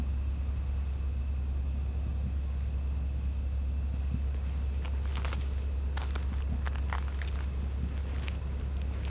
R. das Portas, Portugal - Insects at night
Braga, Portugal, 2 August 2022